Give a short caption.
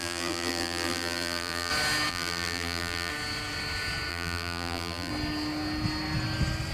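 A gyrocopter flying overhead, its engine and propeller giving a steady, pitched hum.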